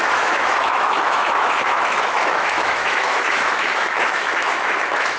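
Audience applauding, steady and dying down near the end.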